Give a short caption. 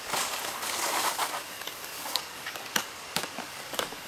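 Steady hiss of heavy rain falling on the tent.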